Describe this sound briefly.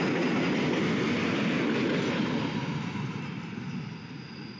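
A passenger train hauled by an Alsthom diesel-electric locomotive passes close by over the points of a passing loop, its locomotive and carriage wheels clattering over the switch and rail joints.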